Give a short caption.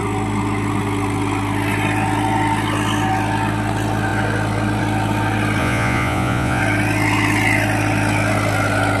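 Sonalika tractor's diesel engine running steadily under load as it pulls a loaded trailer through a muddy paddy field, growing louder as it approaches.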